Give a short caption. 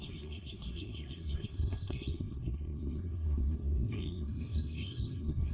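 Birds calling: a quick run of short chirps.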